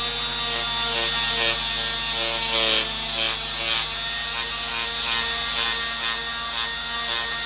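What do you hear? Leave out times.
Handheld rotary tool spinning a small sandpaper flap on a nail mandrel, sanding the inside of an aluminium motorcycle cylinder head's exhaust port for the final smoothing after porting.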